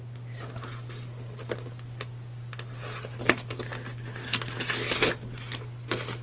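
A clear plastic cash envelope crinkling and paper bills rustling as a ten-dollar bill is pulled out of it, with scattered small clicks; the crinkling is busiest from about three and a half to five and a half seconds in.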